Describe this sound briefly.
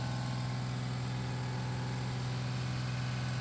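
2009 Cummins ISB 6.7-litre inline-six turbo diesel running at idle.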